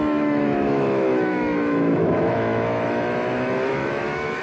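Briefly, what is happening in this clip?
Racing motorcycle engine at high revs.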